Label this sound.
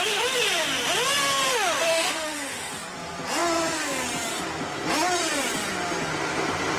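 nitro RC engine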